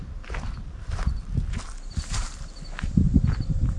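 A person's footsteps outdoors: a run of irregular steps.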